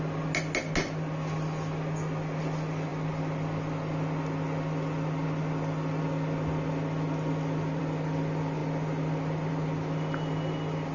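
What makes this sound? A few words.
cooking pot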